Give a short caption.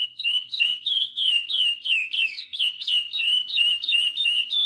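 Songbird singing a fast, unbroken run of high whistled notes that rise and fall.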